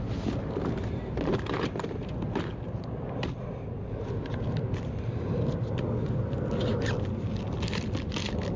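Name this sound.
tackle box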